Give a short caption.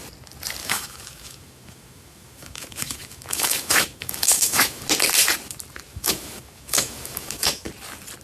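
Thick, glossy slime being squeezed and poked by hand, giving a run of irregular sticky pops, clicks and crackles.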